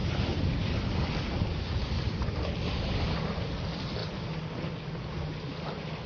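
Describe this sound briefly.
Sea water washing against a rock breakwater, with wind buffeting the microphone.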